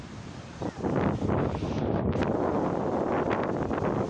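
Wind buffeting the phone's microphone on the open beach, a rough steady rumble that grows louder about a second in.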